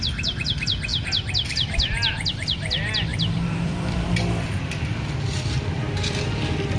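A bird singing a fast trill of about twenty short descending whistled notes, around five a second, that stops about three seconds in, over a steady low rumble. A few sharp clicks follow in the second half.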